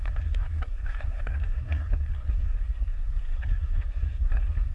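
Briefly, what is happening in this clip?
Jeep driving on a gravel road, heard from a camera on its hood: a steady low rumble with many small crackles and ticks from the gravel under the tyres.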